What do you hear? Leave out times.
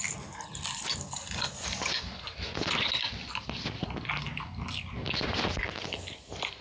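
Close-miked eating sounds: a person biting into and chewing a fried chicken burger.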